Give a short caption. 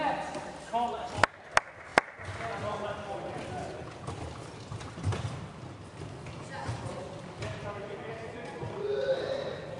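Indistinct voices of players calling out on a wheelchair basketball court.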